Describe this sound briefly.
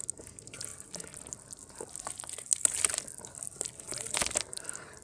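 Hands squeezing and kneading lumps of dry mud dirt in a tub of muddy water: wet squelching and sloshing, with irregular short splashes and crackles as the lumps crumble.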